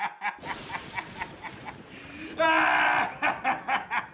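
A man laughing wildly in rapid, evenly spaced bursts, about five a second, breaking into a loud, shrieking laugh about two and a half seconds in.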